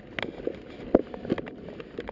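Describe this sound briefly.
Mountain-bike parts clicking and knocking on a rocky trail.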